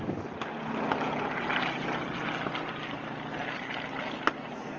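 Single-engine propeller plane flying a low pass, its engine drone swelling about a second in and then easing off. Scattered pops are heard, with one sharp crack about four and a half seconds in.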